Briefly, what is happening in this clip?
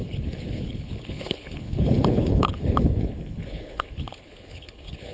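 Mountain bike riding over a dirt singletrack: tyre and trail rumble mixed with wind buffeting on the microphone, and sharp rattles and clicks from the bike over bumps.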